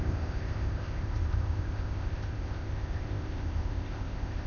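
Machinery running in a ship's engine room: a steady, low engine drone.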